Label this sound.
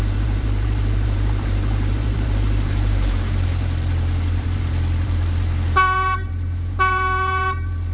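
boat horn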